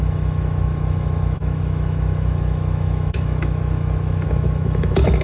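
A steady low hum runs throughout. About five seconds in comes one sharp, loud knock with a brief clatter, as a hard part or tool meets the wooden workbench.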